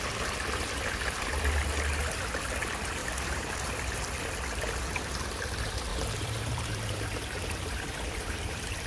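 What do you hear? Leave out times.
Shallow creek water running and trickling.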